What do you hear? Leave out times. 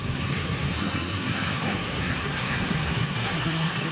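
Can-Am Renegade XMR 1000R's Rotax V-twin engine idling steadily.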